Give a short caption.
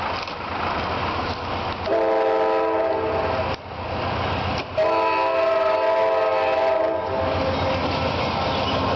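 CSX freight locomotive approaching a grade crossing at speed, sounding its air horn in two blasts.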